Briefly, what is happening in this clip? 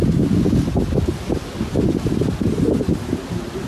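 Wind blowing across the microphone in uneven gusts.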